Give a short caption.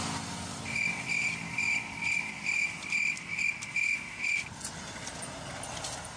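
Highway traffic.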